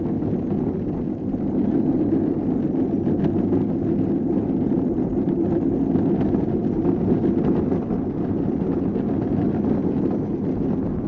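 Unpowered downhill gravity kart rolling fast on a concrete track: a steady rumble of the hard wheels on the pavement, with wind buffeting the microphone.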